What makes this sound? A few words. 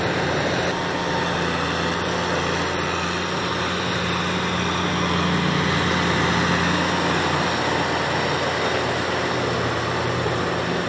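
tractor engine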